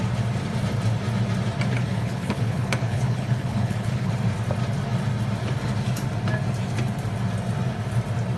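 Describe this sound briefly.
A steady low machine hum, with a few light clicks of a rice paddle against a rice cooker's inner pot.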